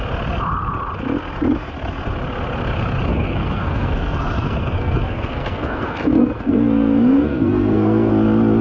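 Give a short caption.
Two-stroke 300 cc enduro motorcycle engine being ridden hard on a trail, its revs rising and falling again and again as the rider works the throttle.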